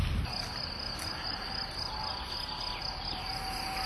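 A cricket trilling in one steady, high, unbroken tone that sets in about half a second in, after a brief click.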